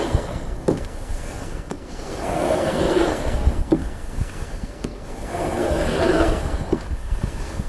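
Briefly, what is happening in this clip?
Snap-off utility knife blade scoring through thick binder's board in repeated passes.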